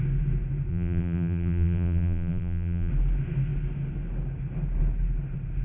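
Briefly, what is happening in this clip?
Small waves breaking and washing up a sandy beach.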